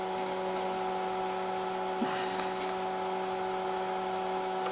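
Steady hum of a running Tektronix TDS-654C oscilloscope, several even pitched tones held level throughout. A single faint click about two seconds in.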